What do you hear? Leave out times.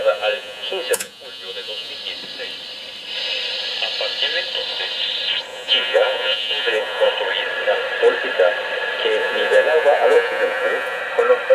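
Shortwave AM broadcast of a man speaking Spanish, received on a home-built shortwave receiver with a sharp IF filter and heard through its loudspeaker, with noise and faint steady tones under the voice.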